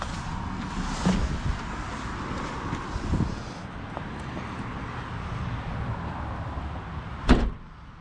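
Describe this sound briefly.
Rustling and movement as someone gets out of a 1992 Nissan 300ZX.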